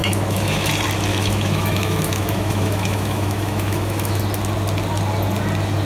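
Egg-coated stuffed dosa pocket going into hot oil in a frying pan, crackling and spattering with many fine clicks from just after the start, over a steady low hum.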